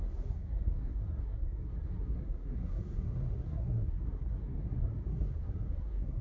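Steady low rumble of a car in motion, heard from inside the moving taxi: engine and road noise.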